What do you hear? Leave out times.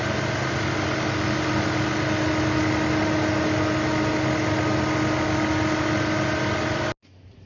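Industrial sewing machine running steadily, stitching human hair into a weft, a loud even machine hum with a constant pitch.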